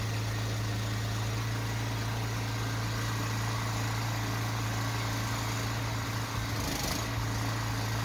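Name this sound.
drain jetter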